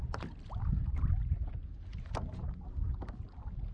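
Wind rumbling on the microphone over water lapping against a plastic kayak hull, with scattered short knocks and splashes at uneven intervals.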